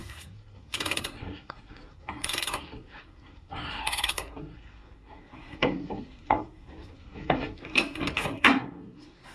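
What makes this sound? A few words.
ratchet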